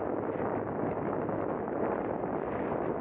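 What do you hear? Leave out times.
Wind rushing over the microphone of a camera on a moving gravel bike, with the tyres rolling over a dirt path and frequent small rattles and knocks as the bike goes over bumps. A steady low hum runs underneath.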